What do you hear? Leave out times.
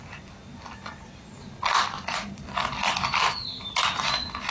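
A 3x3 Rubik's cube being turned by hand: quick runs of plastic clicks and rattles as its layers snap round.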